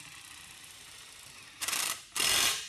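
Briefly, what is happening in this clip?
A cordless power driver spins a greased threaded rod that spreads two steel plates inside a tire. It runs in two steady stretches.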